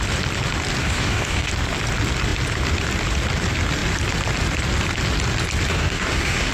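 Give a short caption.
Steady rain falling, with scattered drops tapping close by.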